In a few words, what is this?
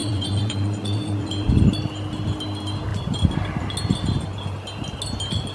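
wind chime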